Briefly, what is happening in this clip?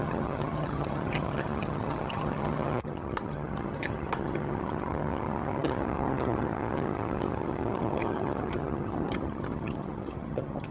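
Deep-fried crispy pork knuckle crunching as it is bitten and chewed.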